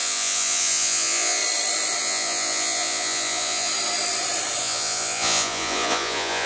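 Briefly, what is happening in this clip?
Hercules abrasive chop saw cutting through square steel tubing, its motor and cut-off wheel whirring steadily as the wheel grinds through the metal.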